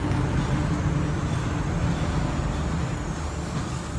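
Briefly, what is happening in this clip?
Steady low hum of an engine running.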